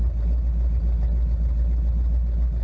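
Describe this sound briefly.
1946 Willys' four-cylinder engine running while driving, a loud low rumble.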